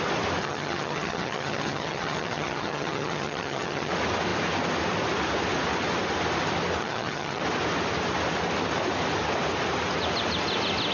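Waterfall pouring into a pool: a steady, even rush of falling water. Near the end a bird starts a rapid, high chirping over it.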